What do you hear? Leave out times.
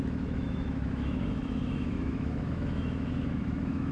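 A motorcycle engine running steadily at low speed in slow traffic, heard from the rider's own bike as a continuous rumble.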